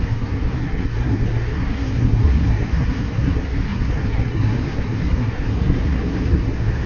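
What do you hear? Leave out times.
Running noise inside a Tokyo Metro 05 series electric train car.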